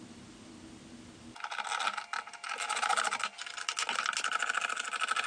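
Light clicking and scraping of small metal parts as the through bolts and nuts are fitted by hand to draw the two halves of a single-phase electric motor's housing together. It starts about one and a half seconds in, with one sharper click near the middle.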